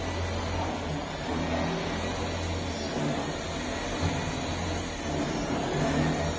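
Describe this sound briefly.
Machinery whirring over a steady low hum.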